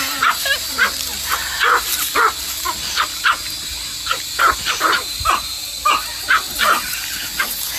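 Small dogs yapping in short, high barks, two or three a second, in an uneven run.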